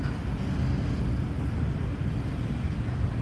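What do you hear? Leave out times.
Steady road traffic from the nearby streets and overpass, a continuous low rumble of passing cars.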